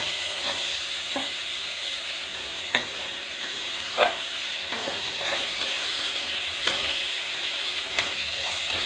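Stuffed okra sizzling steadily in oil in a metal kadai while a flat metal spatula turns it, scraping and tapping against the pan every second or so. The masala coating has begun to release its oil, a sign the okra is nearly cooked.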